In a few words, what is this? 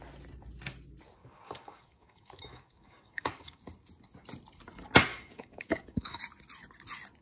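dog chewing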